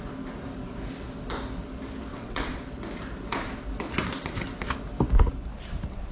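Taps and knocks close to the drone's camera, coming faster and louder about halfway through, over a steady low hum: a person walking up to the upturned FPV drone and picking it up by hand.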